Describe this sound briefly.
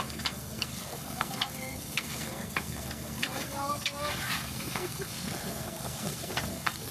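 Fried rice sizzling on a flat-top griddle while two metal spatulas scrape, chop and clack against the steel plate, tossing the rice in quick irregular strokes.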